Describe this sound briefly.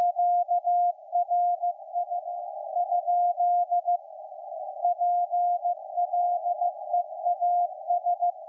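Morse code (CW) from the maritime coast station KPH, received on shortwave at 12808.5 kHz: a single mid-pitched beep keyed on and off in dots and dashes, with short gaps between words, set in a narrow band of receiver hiss from the CW filter.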